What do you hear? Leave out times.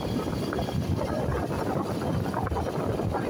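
Steady rumble and road noise of a moving vehicle, with wind buffeting the microphone.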